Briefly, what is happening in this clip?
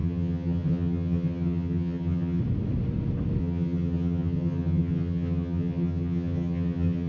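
Steady low rumble of engine and airflow noise inside the cabin of an Airbus A319 on final approach.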